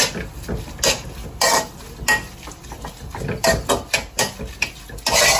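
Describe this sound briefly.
Metal spoon scraping and clinking against a steel kadai in quick, irregular strokes as beaten egg is stirred into sautéed onions.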